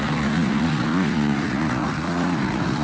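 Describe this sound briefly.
Several motocross dirt bike engines revving hard on a hill climb, their pitch rising and falling with throttle and gear changes.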